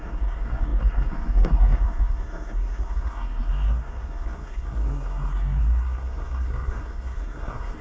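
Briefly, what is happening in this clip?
Jeep Wrangler JK engine running at low revs as it crawls up a rutted dirt trail, a deep rumble heard from inside the vehicle.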